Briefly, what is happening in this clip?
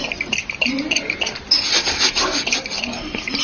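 A raccoon lapping water from a glass mug: faint, quick wet tongue clicks and slurps repeating throughout.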